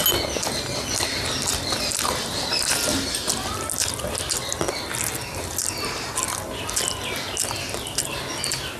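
Fingers mixing and squeezing rice with cooked taro-leaf greens on a steel plate: soft, irregular wet squishes and small clicks, a few each second.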